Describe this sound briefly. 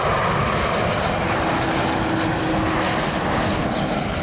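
Gulfstream business jets' turbofan engines on landing approach: a steady jet rumble with a faint whine that bends slowly in pitch as the first jet passes.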